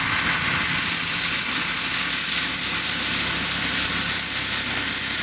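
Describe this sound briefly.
Turbine-powered large-scale model Mil Mi-24D Hind helicopter hovering low and setting down. Its turbine gives a steady high whine over the rotor's chop.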